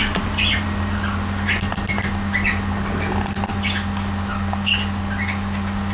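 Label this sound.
computer mouse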